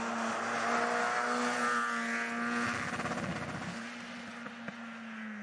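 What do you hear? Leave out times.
Rally car passing at speed on a closed stage, its engine revving hard.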